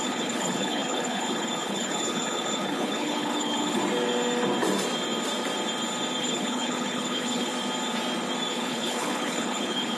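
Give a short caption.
Hydraulic power pack of a 60-ton deep-draw press running steadily, its electric motor and pump giving a whine made of several steady tones.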